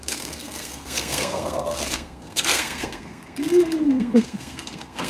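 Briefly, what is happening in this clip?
Wrapping paper being torn and crinkled off a gift box in several noisy rips.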